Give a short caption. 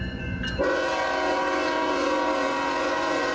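A GE ES44AC diesel locomotive's multi-chime air horn blowing for a grade crossing in long and short blasts, the sequence ending in a long one. After the horn stops, the heavy diesel engines rumble past at close range as the loaded coal train comes over the crossing.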